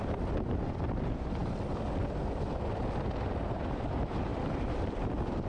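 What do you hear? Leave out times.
Helicopter hovering low overhead with a long line hanging from it: steady rotor and turbine noise.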